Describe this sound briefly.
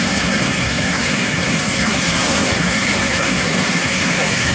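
Nortec Primus P6 commercial washing machine running with water rushing in as it fills for the wash.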